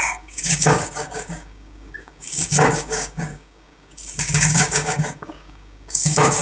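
Large chef's knife cutting spring onions on a plastic cutting board: four slow, separate cuts, each a sharp knock of the blade on the board with a short rasp of the blade drawn through the onion and across the board.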